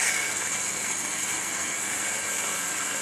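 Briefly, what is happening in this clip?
Twist drill in a milling machine spindle cutting into SG (ductile) cast iron.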